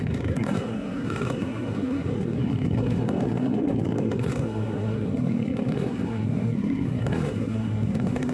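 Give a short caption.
Two-stroke motorcycle engine running cold, idling through a Boban C33 aftermarket exhaust, with the revs rising and falling a few times.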